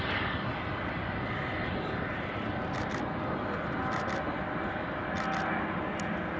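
Boeing 747's jet engines running steadily as it taxis: an even, continuous rush of noise with a faint whine.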